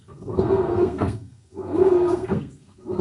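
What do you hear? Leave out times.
Samsung washing machine in its wash cycle.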